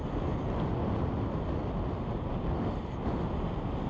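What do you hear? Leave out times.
Wind buffeting a GoPro's microphone while cycling: a steady, loud rumble.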